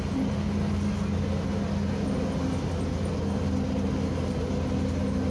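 Engine drone and road noise of a LiAZ 5256.45 city bus, heard from inside the passenger cabin: a steady, unbroken running note.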